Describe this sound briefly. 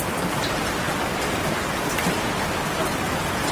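Steady rain falling, with individual drops ticking sharply now and then.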